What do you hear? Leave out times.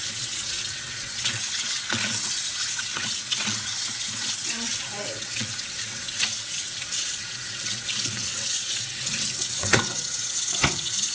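Kitchen tap running steadily into a stainless steel sink, splashing over meat in a plastic colander while it is rinsed by hand.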